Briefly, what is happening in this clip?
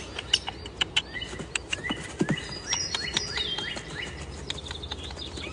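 Small birds chirping in woodland, with repeated descending whistled calls and scattered sharp clicks.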